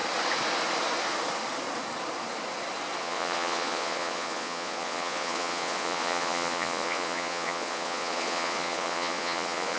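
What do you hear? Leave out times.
Steady wind noise that slowly swells and eases.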